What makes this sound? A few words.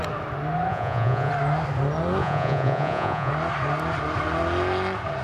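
drift car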